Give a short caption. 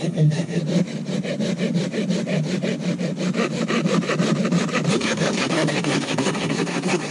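Hand saw cutting through the trunk of a small green tree, steady back-and-forth strokes of the blade in wood.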